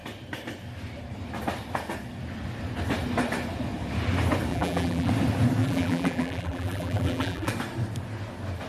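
A rumbling, clattering noise with irregular clacks. It builds up, is loudest around the middle, and dies away shortly before the end.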